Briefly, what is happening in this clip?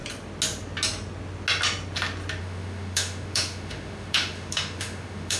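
Ratchet torque wrench clicking in short, irregular runs as nuts on a VW engine's case studs are tightened down in a crisscross pattern.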